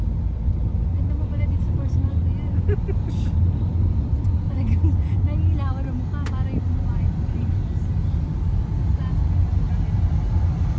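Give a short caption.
Steady low rumble of engine and road noise inside a moving passenger van's cabin, with faint voices and occasional small clicks over it.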